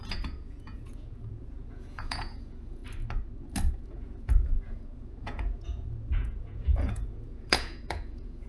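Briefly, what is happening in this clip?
Scattered metallic clinks and light knocks of a piston and connecting rod from a Case IH Magnum 7250's Cummins engine being handled and fitted together. A few clinks ring briefly.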